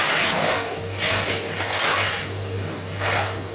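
A cotton cloth rustling against a wire cage as it is pulled and smoothed over the top, in about four short swishes.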